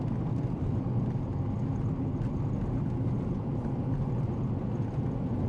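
Steady engine and road rumble heard inside a car's cabin while driving at speed on a packed-snow forest road.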